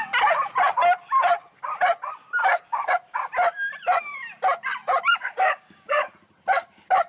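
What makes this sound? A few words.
dog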